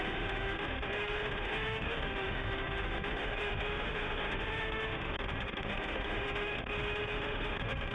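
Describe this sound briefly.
Sportbike engine running hard on a racetrack, heard on board over steady rushing noise. The engine note climbs and falls as the bike accelerates and brakes, with a few brief steps where it shifts gear.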